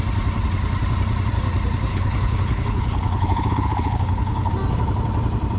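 Motorcycle engine running steadily under way, a continuous low drone.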